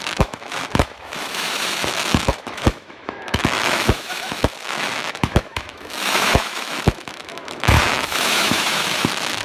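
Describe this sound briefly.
Fireworks display: aerial shells bursting in sharp bangs at irregular intervals, with crackling stretches between them.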